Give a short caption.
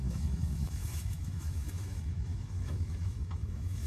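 Low, uneven rumble of wind buffeting the microphone.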